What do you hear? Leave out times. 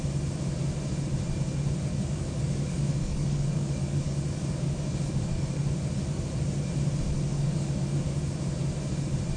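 Steady flight-deck background noise of an Airbus A320 in flight: a constant low hum under an even hiss of airflow, unchanging throughout.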